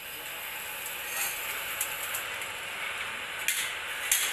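Stainless steel corrugated exhaust flex pipe being bent back and forth in a jig, giving a few short metallic clicks over a steady hiss.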